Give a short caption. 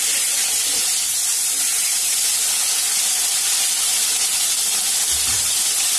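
Fish pieces frying in hot oil in an iron wok, a loud, steady sizzle.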